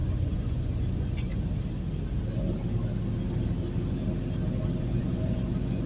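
Truck's engine and tyre noise heard from inside the cab while driving on the highway: a steady low drone, joined by a faint steady hum about two and a half seconds in.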